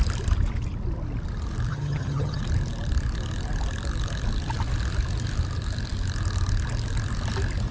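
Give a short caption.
A spinning reel being cranked.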